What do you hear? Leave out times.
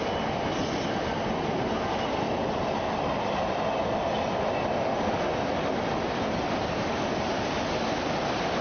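A train running through the station: a steady rumble of wheels on rail that holds the same level throughout.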